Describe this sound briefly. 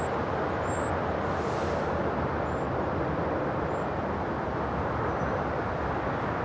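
Eurasian wren nestlings begging as a parent feeds them.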